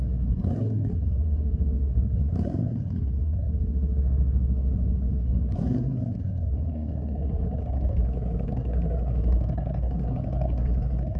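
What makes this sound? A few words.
motorcycle exhaust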